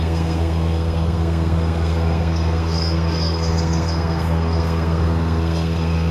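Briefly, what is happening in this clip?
A machine drones steadily with a low, even hum.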